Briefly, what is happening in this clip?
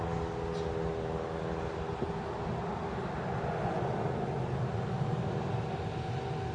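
Boeing 717 jet climbing out at takeoff thrust.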